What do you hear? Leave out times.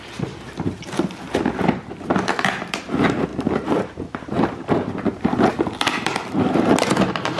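Dogs ripping and nosing through a cardboard box: an irregular run of tearing, crackling and crunching cardboard.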